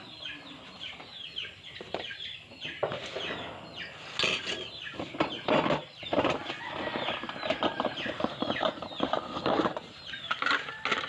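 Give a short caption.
Chickens clucking, mixed with clicks and rustling from hands working in a bowl of flour and handling an egg.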